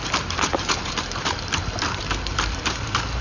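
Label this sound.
robot dog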